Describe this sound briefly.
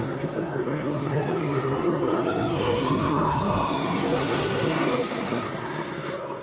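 Twin electric ducted fans of an E-flite A-10 Thunderbolt II RC jet in flight: a high whine that bends up and down in pitch as the model flies around, over a broad rushing noise.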